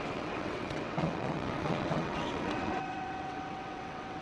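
NS yellow-and-blue double-decker intercity train running past, its wheels rumbling and clicking over the rail joints. About two and a half seconds in this gives way to a quieter, steady electric hum with several held tones from the ICE 3 high-speed train standing at the platform.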